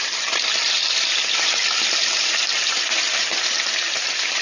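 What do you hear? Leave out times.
Turkey bacon sizzling in a hot, lightly oiled frying pan, with many small crackling pops.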